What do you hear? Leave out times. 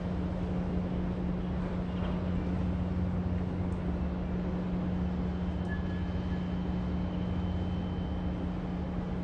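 Steady low engine drone: a constant, unchanging hum that holds at one pitch with no rise or fall.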